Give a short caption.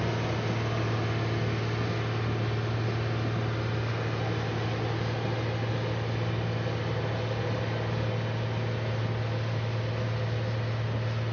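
Heavy equipment's diesel engine running at a steady speed: a constant low drone that holds the same pitch and level throughout.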